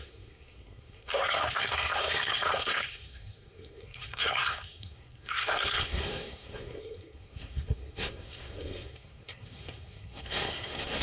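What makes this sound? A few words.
water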